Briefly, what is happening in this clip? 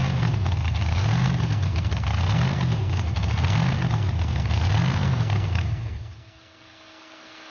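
Supercharged, mechanically fuel-injected V8 of a T-bucket hot rod running loud.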